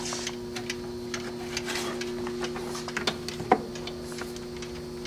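The mechanical timer of a Schumacher SE-2158 battery charger ticking, with a steady hum underneath.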